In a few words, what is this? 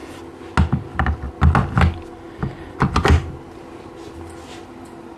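battery pack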